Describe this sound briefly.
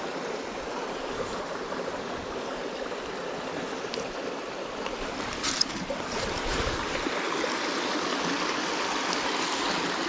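Small rocky mountain creek flowing over stones.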